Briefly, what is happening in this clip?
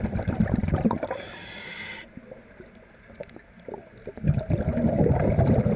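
A diver breathing through a scuba regulator underwater.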